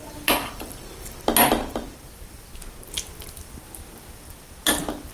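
A utensil knocking sharply against a glass jar and bowl as wet marinated zucchini-and-carrot salad is spooned into the jar, with soft wet squelches. There are three main knocks, the second followed by a brief wet scrape.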